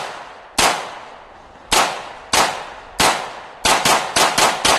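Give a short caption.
Heckler & Koch SP5K 9mm semi-automatic pistol being fired: a few spaced single shots.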